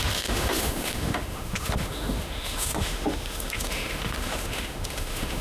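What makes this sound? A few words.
chicken plucking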